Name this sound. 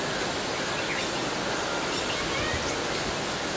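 ambience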